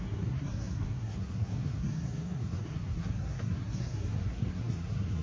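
Outdoor ambience: a steady low rumble with short, high-pitched chirps, each a quick rise and fall, repeating about every one and a half seconds, four times.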